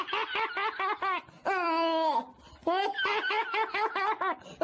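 High-pitched human laughter: quick runs of 'ha-ha-ha' alternate with long drawn-out laughs that trail down in pitch, twice over.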